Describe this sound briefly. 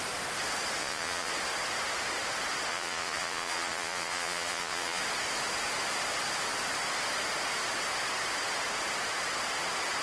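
Steady rush of airflow and propeller noise from a Drone America Savant fixed-wing drone in flight, picked up by its onboard camera, holding even through a banking turn, with a faint steady high whine on top.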